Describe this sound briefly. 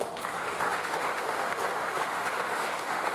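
Audience applauding.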